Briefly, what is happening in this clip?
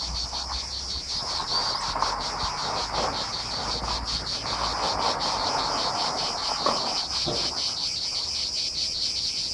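Dense chorus of insects shrilling steadily.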